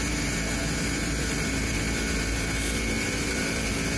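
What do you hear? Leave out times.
Two inverter-driven air-conditioner compressors running steadily with no refrigerant load, giving a steady hum with several steady tones over a low rumble.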